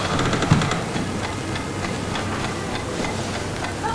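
Wooden mantel clock ticking faintly and steadily, about two ticks a second, in an otherwise near-silent room, with a soft thump about three-quarters of a second in.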